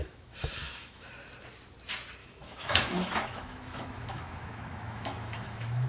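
A few knocks and handling sounds, then a sharp clack from the front door's handle and latch as the door is opened, followed by a low steady hum coming in from outside.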